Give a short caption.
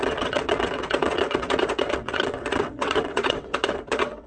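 Fast, irregular clatter of a plastic pop-up toy's push buttons being pressed over and over, with the wooden peg dolls knocking as they pop up and fall back into their cups.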